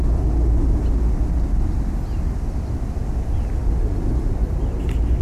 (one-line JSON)
{"title": "birds, flying jet", "date": "2010-06-16 13:37:00", "description": "愛知 豊田 bird jet", "latitude": "35.14", "longitude": "137.15", "altitude": "89", "timezone": "Asia/Tokyo"}